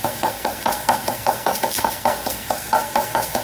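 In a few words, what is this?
finger tapping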